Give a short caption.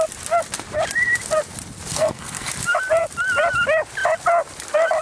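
Beagles barking on a run.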